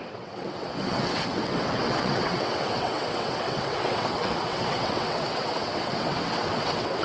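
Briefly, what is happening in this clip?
Sea surf washing and breaking over shore rocks, with wind buffeting the microphone, as a steady rushing noise.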